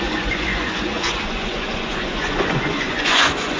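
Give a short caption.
Steady rushing hiss with scattered light clicks and knocks.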